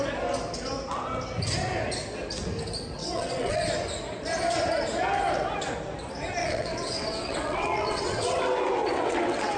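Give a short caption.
Live game sound in a large gym: a basketball dribbling on the hardwood court, with the voices of players and spectators throughout.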